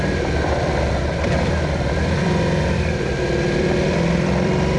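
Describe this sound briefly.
BMW R1200GS flat-twin boxer engine running at road speed, with wind noise over the bike.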